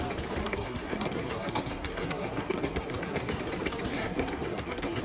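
Old four-cylinder Brons engine running steadily with a fast, even beat.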